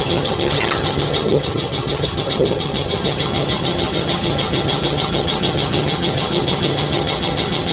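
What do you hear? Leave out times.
Izuhakone Railway ED32 electric locomotive standing with its auxiliary machinery running, a steady, fast, even beat.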